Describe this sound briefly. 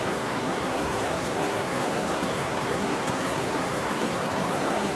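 Light rain falling steadily: an even hiss of rain with many fine drop ticks through it.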